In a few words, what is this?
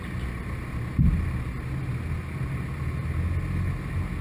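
crane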